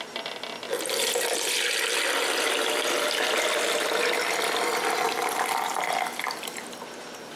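Birria cooking liquid and chicken pieces poured from a stainless steel pressure-cooker pot through a perforated strainer into a plastic gravy separator jug. The splashing pour starts about half a second in, its note rises a little as the jug fills, and it tapers off near the end.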